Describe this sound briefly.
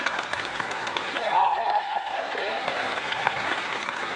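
Wedding guests clapping.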